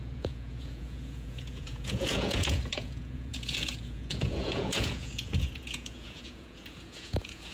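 Plastic refrigerator drawer being pulled open and packaged snacks inside it handled: a series of knocks, clatters and rattles, with a sharp click near the end, over a low steady hum.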